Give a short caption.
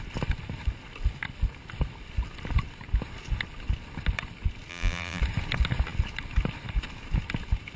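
Mountain bike riding over a dirt singletrack trail: a low rumble from the tyres and riding, with frequent irregular clicks and rattles as the bike bounces over the rough ground.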